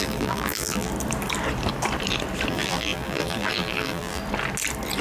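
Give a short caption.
Close-miked eating: biting and chewing a boiled egg and chicken pastil with rice, with many small wet mouth clicks, and fingers pressing and mixing the rice on a banana leaf. A faint steady hum lies underneath.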